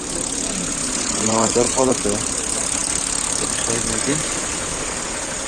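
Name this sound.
car hood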